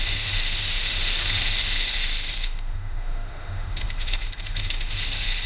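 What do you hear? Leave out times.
Saturn Ion Redline's supercharged 2.0-litre four-cylinder pulling hard through an autocross run, heard from outside the driver's door with heavy wind rush. A bright hiss swells and drops away several times as the car accelerates and brakes between cones.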